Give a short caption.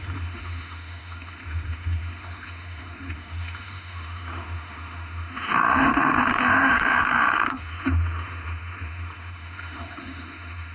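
Farr 40 racing yacht under way at sea, with a steady low rumble of the boat moving through the water.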